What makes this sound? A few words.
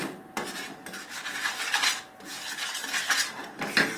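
spoon and pan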